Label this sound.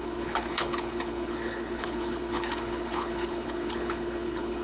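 metal bracket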